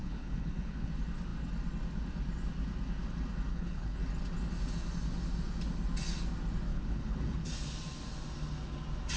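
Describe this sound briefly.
Norfolk Southern diesel locomotives at the head of an intermodal train, their engines rumbling steadily as the train comes in slowly to stop for a crew change.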